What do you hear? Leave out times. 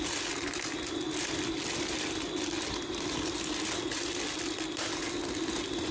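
Crisp pork rinds (khaep mu) crinkling and crackling as they are handled and broken, with a few sharp clicks, over a steady low hum.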